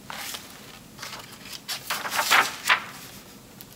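Paper and cover rustling as a large hardcover picture book is lowered and its page turned: a string of short, soft rustles, loudest a little after two seconds in.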